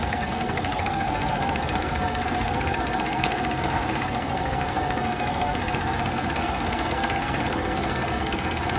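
JUKI MF-7923 industrial three-needle coverstitch machine running steadily at speed while stitching knit fabric. It makes a constant mechanical hum with a steady pitched tone from its servo motor, and a second, lower tone joins near the end.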